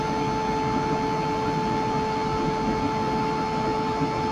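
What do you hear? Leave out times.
Handheld heat embossing tool running steadily, its fan motor giving an even hum with a whine and a hiss of blown air while it melts embossing powder on an MDF bauble.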